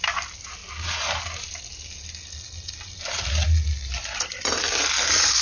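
Knocks and scrapes of a metal roasting tray handled and pulled out over the brick floor of a clay oven, with dull thumps loudest about three and a half seconds in. About four and a half seconds in, a steady sizzle starts: the honey glaze and juices still bubbling in the hot tray.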